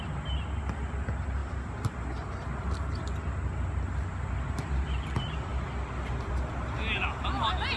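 Footballs being kicked on an artificial-turf pitch: several sharp knocks, the loudest about one and a half seconds in, over a steady low rumble, with voices calling out near the end.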